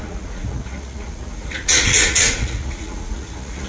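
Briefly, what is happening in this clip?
Airsoft replica gunfire.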